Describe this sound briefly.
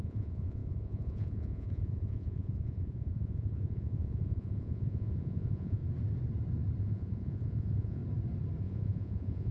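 A Boeing 777-300ER heard from inside the cabin as it rolls out on the runway after landing: a loud, steady low rumble from the engines and the wheels on the runway.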